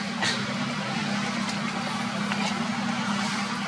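A steady low motor hum under an even hiss, with a few faint clicks.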